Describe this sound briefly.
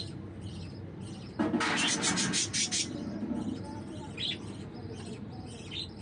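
Budgerigars chirping in the nest: scattered short, high chirps.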